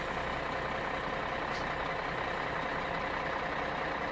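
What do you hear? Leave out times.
Scania DSC 11.71 straight-six diesel of a 1997 Scania CN113CLL city bus running steadily, heard from inside the passenger cabin.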